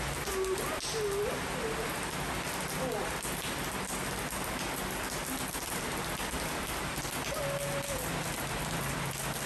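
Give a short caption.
Steady rain falling on wet tiles.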